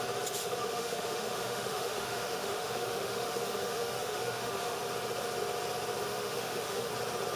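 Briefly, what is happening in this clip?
EMD GP38 diesel locomotives hauling a freight train up a grade, a loud steady engine drone with a steady whine over it, as the freight cars roll slowly through the road crossing.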